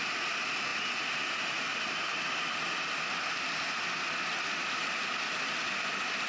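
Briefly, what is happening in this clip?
Wind rush and tyre noise of a mountain bike descending fast on asphalt, picked up by the rider's action camera.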